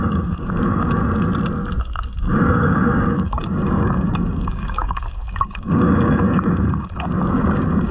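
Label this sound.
underwater water noise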